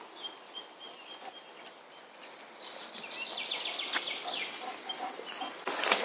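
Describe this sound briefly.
Small birds chirping.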